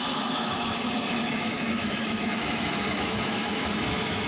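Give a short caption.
Steam locomotive 7827, a GWR Manor-class 4-6-0, drawing into the platform, its sound slowly growing.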